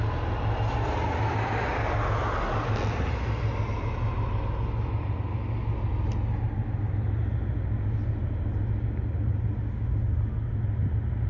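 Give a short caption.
Steady low outdoor rumble with an even pulse.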